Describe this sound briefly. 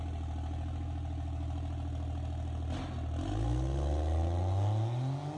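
Ram pickup's engine running at a loud, steady idle just after starting.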